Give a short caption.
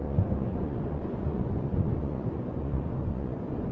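Steady low rumble of moving air buffeting the microphone, as from an electric fan's draught, with a faint steady hum.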